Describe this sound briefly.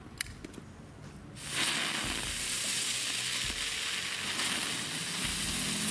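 Small Category 1 ground fountains burning together with a loud, steady hiss of spraying sparks.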